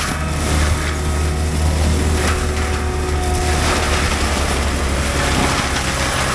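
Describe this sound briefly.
Cat 299D3 XE compact track loader's diesel engine running under load, driving a Fecon forestry mulcher head that is shredding brush. There is a steady low drone, with uneven noisy surges as the head bites into the growth.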